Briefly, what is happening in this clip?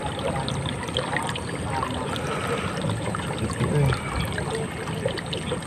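Shallow rice-paddy water trickling and sloshing faintly as a hand works in the mud at the water's edge.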